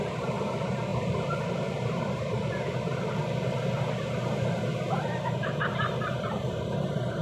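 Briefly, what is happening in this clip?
Small waves breaking and washing up a sandy beach, a steady rushing surf.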